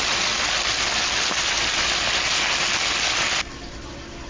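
White bass fillets frying in melted butter in a skillet: a steady sizzle with a faint click or two. It cuts off suddenly near the end, leaving a much quieter steady hum.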